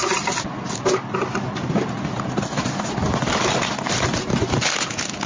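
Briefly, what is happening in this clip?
Crinkling plastic candy wrappers and packaging handled by hand, with small clicks as individually wrapped chocolates are dropped into a clear acrylic bin. The crackle is dense and continuous.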